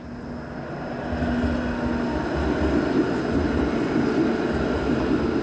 Soundscapes > Urban
voice 22-11-2025 1 tram
What: Tram passing by sound Where: in Hervanta, Tampere on a cloudy day Recording device: samsung s24 ultra Purpose: School project
Rattikka, TramInTampere, Tram